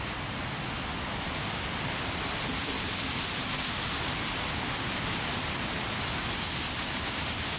Castlewood Loop, Eureka, Missouri, USA - Tall Grass
Wind gusts through tall dry grass. Distant train horn starts at 1:23.
17 October, 16:13